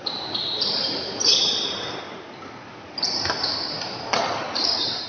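Badminton rally: court shoes squeaking on the court floor in a string of short, high squeals, with a few sharp racket hits on the shuttlecock in the second half.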